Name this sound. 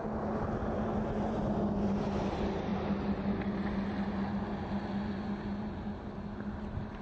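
car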